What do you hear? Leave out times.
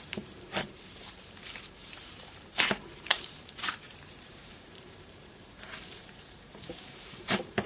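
Cloud slime being squeezed, stretched and torn apart by hand.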